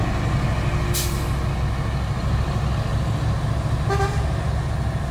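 Mitsubishi Fuso Super Great heavy truck's diesel engine pulling hard up a steep grade as the truck passes close by. A short burst of air hiss comes about half a second in, and a brief toot about three and a half seconds in.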